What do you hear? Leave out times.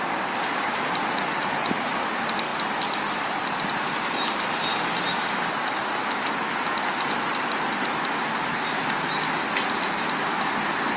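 Outdoor morning ambience: a steady background hiss of distant road traffic.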